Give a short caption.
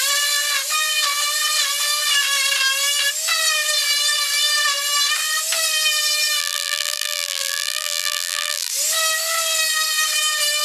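Electric orbital sander starting up and running on pallet wood, a steady motor whine whose pitch dips briefly now and then as the sander is pressed onto the boards.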